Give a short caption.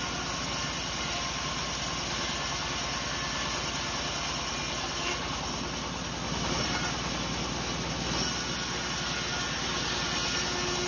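Homemade band sawmill running steadily while its band blade cuts through wooden boards, a constant machine drone under a high sawing hiss. The hiss drops away briefly several times, between cuts.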